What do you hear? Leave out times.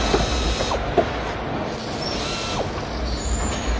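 Car assembly-line noise: a steady low hum with scattered clicks and knocks from tools and parts, and two bursts of hiss.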